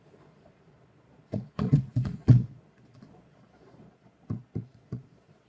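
Clicks at a computer keyboard and mouse: a quick run of about six clicks, then three more spaced clicks about two seconds later.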